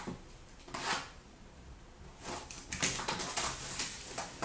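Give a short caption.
Hands handling trading cards and packs on a glass counter: a run of light clicks and taps of card stock being sorted.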